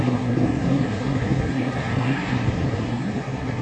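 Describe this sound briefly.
C-130 Hercules turboprop taxiing, its four engines and propellers running in a steady low drone with a constant hum.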